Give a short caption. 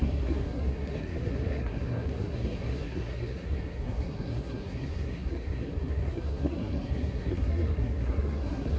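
Cars of a CN mixed freight train rolling past on the rails: a steady rumble of steel wheels on track, with occasional clicks.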